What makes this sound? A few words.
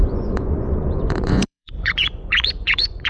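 bird whistle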